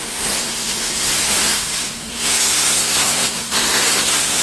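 Clear plastic bag crinkling and rustling in uneven surges as a large compressed plush teddy bear is pulled out of it by hand.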